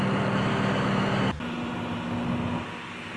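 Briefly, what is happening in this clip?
Machinery running in stretches that change suddenly. First the sewer-cleaning van's engine and pump give a loud steady hum with a strong hiss.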